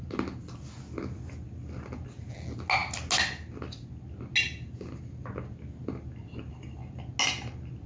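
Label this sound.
peanut can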